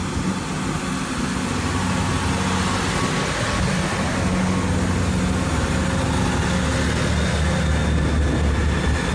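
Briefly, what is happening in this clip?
GWR class 166 Networker Turbo diesel multiple unit pulling away from the platform and passing: diesel engines working under power over wheel-on-rail noise.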